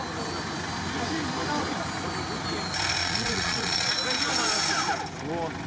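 Off-road vehicle engine idling steadily under the chatter of a crowd. A high-pitched whine joins about halfway through for a couple of seconds, then stops.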